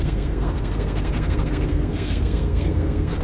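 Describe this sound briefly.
Graphite pencil scratching steadily across paper as an area of a drawing is shaded.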